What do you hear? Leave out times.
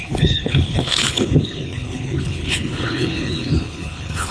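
Macaques biting and chewing ripe fruit up close.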